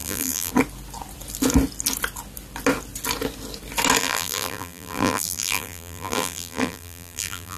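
Close-miked chewing and biting of green sweets, including a jelly candy coated in small sugar balls: a run of irregular crisp crunches and bites, loudest about halfway through.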